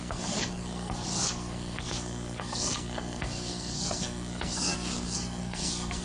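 Chalk writing on a chalkboard: a series of short, faint scraping strokes with light ticks of the chalk between them, over a steady low hum.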